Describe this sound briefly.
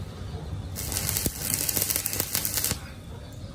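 Stick welding arc crackling on steel in three runs.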